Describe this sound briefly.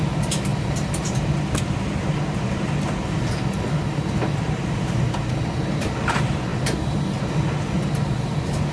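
Cabin noise of an Airbus A321-200 taxiing slowly: a steady low rumble with faint steady high tones above it and a few light clicks.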